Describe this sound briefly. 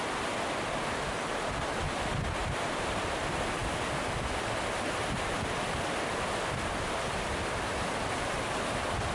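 River rapids rushing over and around boulders: a steady, unbroken wash of whitewater.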